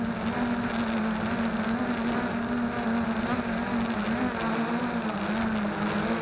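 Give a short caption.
FreeX Skyview quadcopter's motors and propellers buzzing steadily in flight, heard close up from the onboard camera, the pitch wavering up and down with the throttle.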